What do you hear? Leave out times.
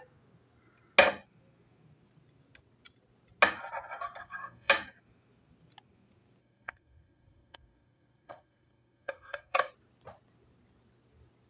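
Scattered clicks, taps and short rattles of small plastic and metal parts being handled: a toy train's electric motor, plastic chassis pieces and a screwdriver knocking and scraping against each other and the tabletop, with quiet gaps between.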